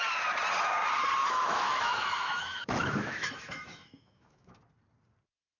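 Car tyres screeching with a wavering squeal for about three seconds, then a sharp, loud crash impact. Debris clatters and rings after the impact and dies away within about two seconds.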